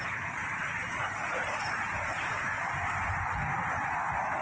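Steady rushing outdoor background noise. From about three seconds in, wind buffets the microphone, and a faint short rising chirp comes near the end.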